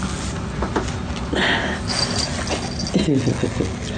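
Two small dogs playing tug with a plush toy on a bed: soft scuffling, with a short breathy snuffle about halfway through. A person laughs briefly near the end.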